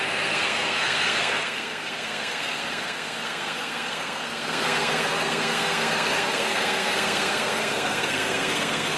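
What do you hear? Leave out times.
John Deere 9620R articulated four-wheel-drive tractor's diesel engine running under load as it pulls a turbo chisel plow through hard-packed soil. It grows steadily louder as the tractor approaches and passes close by.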